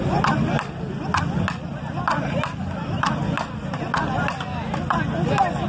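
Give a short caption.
Frescobol rally.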